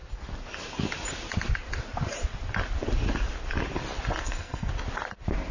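Footsteps of walkers and a dog climbing a rocky, gritty dirt trail: irregular crunches and scuffs of shoes and paws on loose stones, with a low rumble of movement on the handheld microphone.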